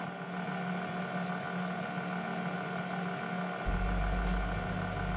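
KitchenAid stand mixer running steadily, its beater churning soft cookie batter of creamed butter, sugar and eggs in a glass bowl. A short click comes right at the start, and a deep rumble joins about four seconds in.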